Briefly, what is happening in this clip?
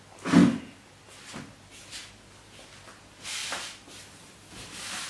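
A man moving about a small room.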